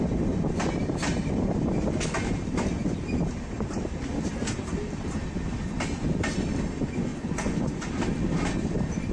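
Express passenger train running on the track, a steady rumble with sharp clickety-clack clicks of the wheels over rail joints, often in pairs about half a second apart.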